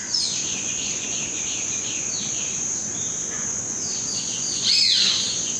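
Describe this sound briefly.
Rainforest night chorus.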